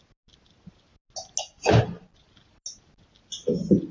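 A few short clicks over an otherwise quiet room, the loudest and sharpest about two seconds in.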